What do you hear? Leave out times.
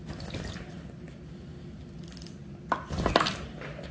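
A Quaker parrot bathing in a shallow glass dish of water, beating its wings to splash. The splashing comes in bursts.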